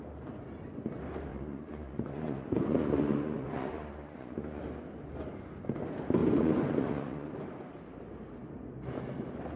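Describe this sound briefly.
Large aerial fireworks exploding over a city at a distance.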